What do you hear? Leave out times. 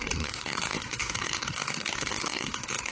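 Ground firework fountain spraying sparks, with a dense, rapid crackling of many small pops going on all the way through.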